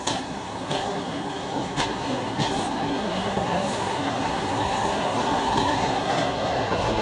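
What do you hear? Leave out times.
A diesel-hauled passenger train rolls past at walking pace, its coach wheels clicking over the rail joints, the sound growing louder as the locomotive comes by. After a sudden cut, a Class 25 diesel locomotive, D7535, moves along with a steady engine hum.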